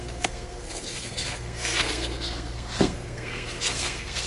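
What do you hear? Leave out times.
Gloved fingers picking up and handling a silver round: soft rubbing and scraping of the textured glove against the coin and the tabletop.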